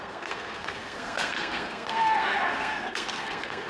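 Ice hockey play heard rinkside: skate blades scraping across the ice with several sharp clacks of sticks and puck, and a player's shout about two seconds in.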